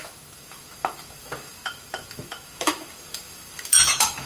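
Light clicks and knocks of a plastic spatula and small measuring cup against a plastic food processor bowl as mayonnaise is scraped in, with one louder scrape-and-clatter about three and a half seconds in.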